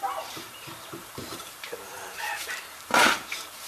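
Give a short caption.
Scattered metal clinks and knocks from hand work on a Chevrolet Lumina's rear strut and coil spring assembly.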